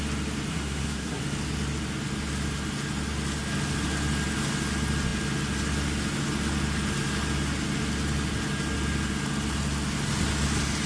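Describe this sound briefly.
A boat's engine running steadily under way, a constant low drone with a regular low pulse.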